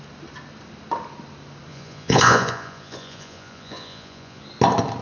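Pieces of raw chayote dropping onto the bare bottom of a stainless steel pressure cooker: a handful of separate knocks with a short metallic ring, the loudest about two seconds in.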